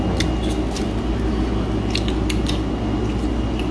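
A few light, sharp clicks and ticks of plastic food containers and a dipping-sauce cup being handled on a stone countertop, over a steady low hum.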